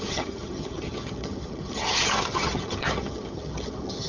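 Paper pages of a notebook being flipped and handled: a rustle of paper about two seconds in, then a single sharp click about three seconds in.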